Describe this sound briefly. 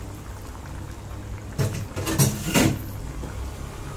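Kurma curry simmering in a steel pot over a steady low hum.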